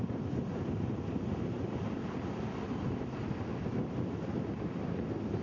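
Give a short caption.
Ocean surf breaking and washing up the beach, with wind buffeting the microphone: a steady, full rush of noise.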